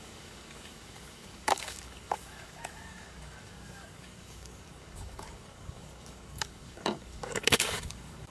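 Small sharp clicks of a spoon against a plastic sugar jar as sugar is scooped and sprinkled, with a louder short clatter near the end as the jar and its lid are handled. A rooster crows faintly in the background.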